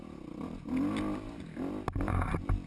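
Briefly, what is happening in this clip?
Dirt bike engine revving and falling back in bursts as it is ridden along a wooded trail, with sharp knocks and clatter from the bike over rough ground.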